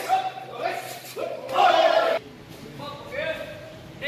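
People talking in a large, echoing gym hall. The sound drops abruptly about two and a half seconds in, and a quieter voice carries on.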